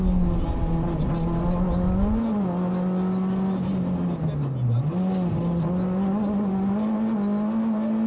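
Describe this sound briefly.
Citroën Saxo rally car's engine heard from the cockpit, held high in the revs, its pitch dropping sharply and climbing back several times as it lifts off and pulls again through the bends.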